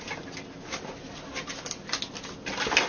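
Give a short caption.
Cardboard packaging being handled.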